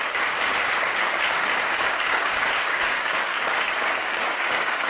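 Audience and panelists applauding: dense, steady clapping of many hands.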